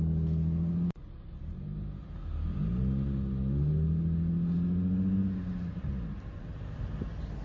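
Car engine heard from inside the cabin as the car drives off: a steady engine note, broken off abruptly about half a second in. The engine then climbs in pitch as it accelerates, holds, and eases off near the end.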